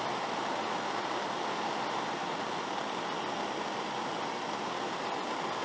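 Handheld propane torch burning with a steady, even hiss of flame.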